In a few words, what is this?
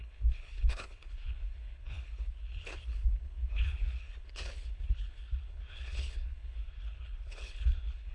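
snow shovel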